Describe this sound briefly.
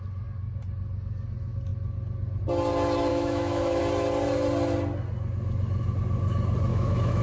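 Diesel freight locomotives approaching, their low engine rumble building steadily as they near.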